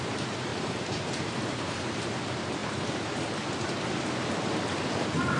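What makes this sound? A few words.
rain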